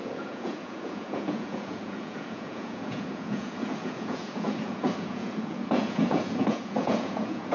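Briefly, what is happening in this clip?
Moving passenger train.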